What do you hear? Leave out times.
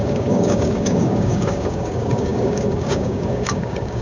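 Outdoor ambience: a low steady background noise with scattered short, sharp clicks throughout.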